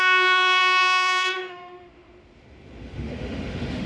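The horn of an ET22 electric locomotive sounds one steady blast of about a second and a half. The rumble and rolling noise of the locomotive and its train of tank wagons then builds as it draws near.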